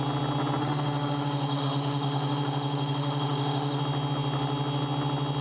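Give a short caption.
Electric motors and propellers of a quadcopter drone whirring steadily in flight.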